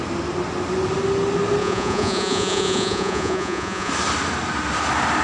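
Steady highway traffic noise of tyres and engines. A vehicle's engine note rises slightly and then fades away about three and a half seconds in.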